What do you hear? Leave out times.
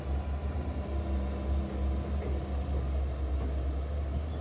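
CAT 320 hydraulic excavator's diesel engine running steadily with a deep rumble while the machine works its boom and bucket.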